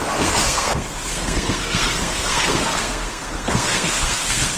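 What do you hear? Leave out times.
Gusty wind buffeting the microphone, a rushing noise that swells and eases in waves with a low rumble underneath.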